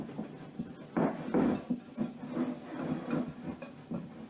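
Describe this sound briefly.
Hands working sticky bread dough in a glass mixing bowl: quiet scraping and handling, with a few sharp knocks of the glass bowl.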